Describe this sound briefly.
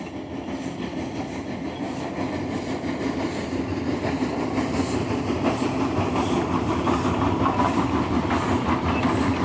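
A train running on rails.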